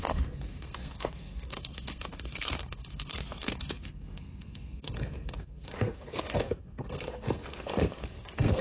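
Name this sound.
candy wrapper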